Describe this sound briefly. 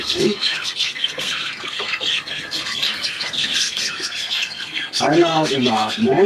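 A roomful of budgerigars chattering and squawking without a break, a dense, steady din of rapid high calls.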